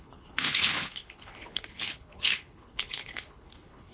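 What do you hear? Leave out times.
Crinkling and rustling of packaging being handled, in a few short bursts, with light clicks in between.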